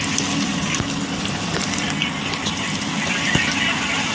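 Gulab jamun dough balls deep-frying in a mix of ghee and oil: a steady sizzle with scattered small pops, and one sharper pop about a second in.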